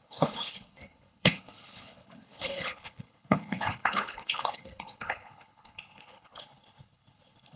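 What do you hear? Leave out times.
Thin blocks of gym chalk crushed and crumbled by plastic-gloved hands: irregular bursts of crisp, powdery crunching and crackling with short pauses between.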